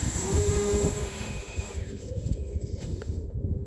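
Small brushless electric motor and propeller on an RC glider spooling up with a rising whine, then running at a steady high-pitched buzz. About halfway through the upper part of the whine drops away and a lower, fainter hum carries on.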